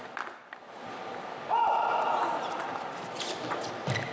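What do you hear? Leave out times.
Table tennis rally.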